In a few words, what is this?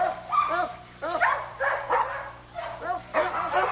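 dog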